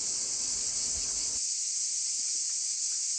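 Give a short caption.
Steady, high-pitched insect chorus droning without a break.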